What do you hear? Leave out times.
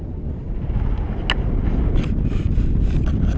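Wind rushing over an action camera's microphone in paraglider flight, a loud low rumble that swells and eases in gusts.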